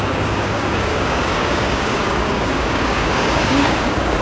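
Steady street traffic noise.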